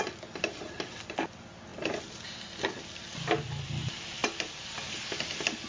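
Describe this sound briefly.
Wooden spatula stirring and scraping in a nonstick frying pan, with frequent sharp knocks against the pan, over the steady sizzle of vegetables sautéing in oil.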